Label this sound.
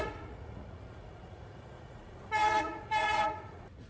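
train horn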